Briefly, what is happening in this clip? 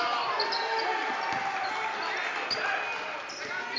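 Basketball being dribbled on a hardwood gym floor during live play, with voices of players and spectators echoing in the hall.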